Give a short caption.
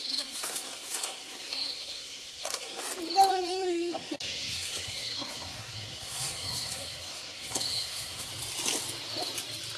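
Night insects chirping.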